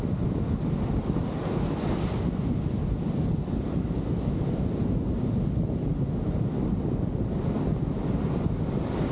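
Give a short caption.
Large breaking waves and churning surf right at the microphone, with steady wind buffeting the microphone.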